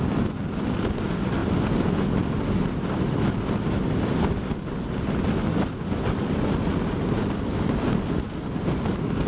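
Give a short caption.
Steady wind rush on the microphone of a camera mounted on a moving motorcycle, with the motorcycle's engine running beneath it at a steady road speed.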